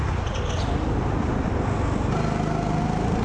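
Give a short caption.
Go-kart engine heard from on board, running continuously with its pitch rising and falling as the kart speeds up and slows through the corners.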